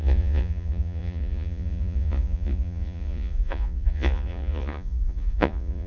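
Skateboard on concrete: a string of sharp wooden clacks as the tail snaps and the board and wheels hit the pavement and ledge, the sharpest near the end. Under it runs a steady low rumble of wind on the microphone.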